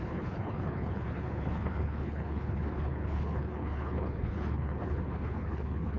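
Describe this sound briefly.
Steady airliner cabin noise of an Airbus A319 in flight: a deep engine and airflow drone.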